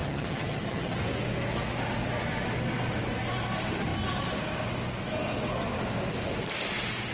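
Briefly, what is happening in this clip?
Hockey game sounds in a large echoing hall: sticks and puck knocking against each other and the boards in scattered sharp hits, with players' voices calling out, over a steady low hum.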